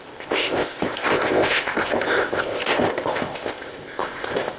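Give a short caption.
Footsteps crunching and clattering over loose broken brick, plaster and wood debris, an irregular run of crunches and knocks.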